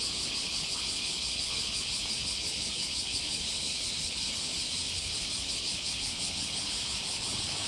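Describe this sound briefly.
Summer cicadas calling in chorus: a dense, high, steady buzzing drone with a fast pulsing throb.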